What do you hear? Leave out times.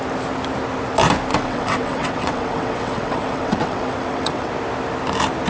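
Scattered sharp clicks and taps of hands working at a metal plate and its fasteners set into a fabric wall.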